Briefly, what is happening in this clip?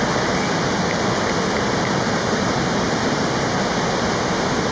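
Steady, even rushing of a fast-flowing stream or waterfall, with a few faint short calls now and then.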